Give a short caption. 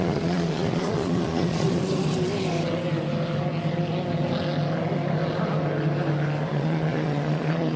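Racing inboard hydroplane engines of the 2.5-litre class running flat out, a loud steady drone whose pitch shifts slightly as the boats race the course.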